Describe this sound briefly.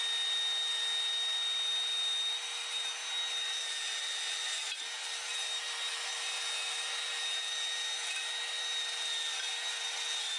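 Cordless drill spinning a small wire wheel brush against an aluminium engine case, scrubbing off old crud: a steady motor whine over the scratchy hiss of the wire bristles.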